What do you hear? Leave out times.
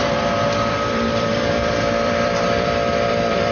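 Steady electrical hum of a Lisbon Remodelado tramcar standing on its tracks, several unchanging tones over a low street rumble.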